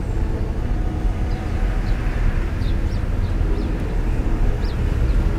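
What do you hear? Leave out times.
A Toyota car being driven, heard from inside the cabin: a steady low engine-and-road rumble.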